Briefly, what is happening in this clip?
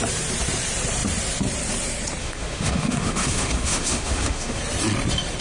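Handling noise as a new heater core with rubber hoses is taken from its cardboard box: irregular rustles, scrapes and light knocks of cardboard and metal over a steady low rumble.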